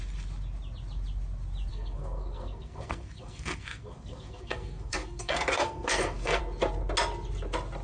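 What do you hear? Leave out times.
Metal clicks and knocks as a rusty steel sword blade is clamped in the vise of an abrasive cut-off saw.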